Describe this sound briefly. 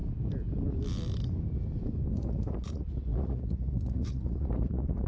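Conventional fishing reel being cranked against a hooked kingfish, its gears ratcheting and clicking, with wind buffeting the microphone.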